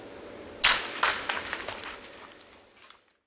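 A bow shot: a loud, sharp crack about half a second in, a second crack about half a second later, then a few smaller crackles that fade out.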